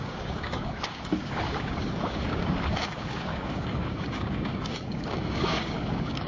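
Wind buffeting the microphone and sea water slapping against the hull of a small outrigger boat, a steady rushing noise with a few faint knocks.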